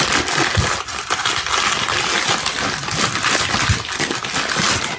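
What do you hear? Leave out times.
Clear plastic bags crinkling and crackling continuously as hands gather and shake a bag full of small packets of diamond painting drills.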